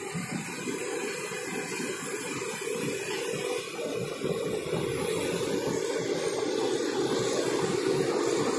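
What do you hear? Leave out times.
Komatsu PC195 crawler excavator travelling on its steel tracks: the diesel engine running steadily under a dense clatter of the tracks, growing louder as the machine comes closer.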